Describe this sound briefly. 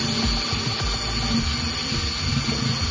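Air-driven (pneumatic) agitator on a stainless steel mixing tank running at full speed, about 560 rpm. The air motor gives a steady, loud hiss with a constant hum underneath.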